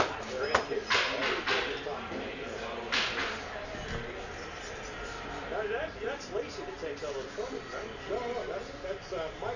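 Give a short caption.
Stack of trading cards being handled and flipped through by hand: quiet rustles and a few short snaps.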